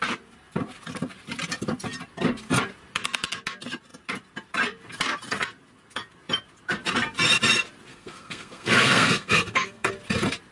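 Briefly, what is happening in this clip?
Metal car parts, a brake drum and wheel hub, being handled, knocked and scraped on a steel workbench in many separate clanks, some ringing briefly.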